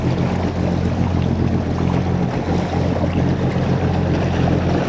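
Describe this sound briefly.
Boat engine running steadily while under way, a low even hum with a light rushing noise over it.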